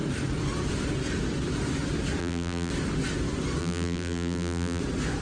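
A steady low rumble, with roasted black chickpeas rattling against the wire mesh of a wooden sieve tray as it is shaken, a soft rattle about once a second.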